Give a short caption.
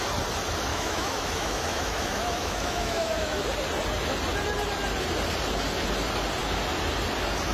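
Heavy rain mixed with hail pouring down onto a wet paved platform: a loud, dense, unbroken hiss that starts abruptly just after the opening, with faint voices behind it.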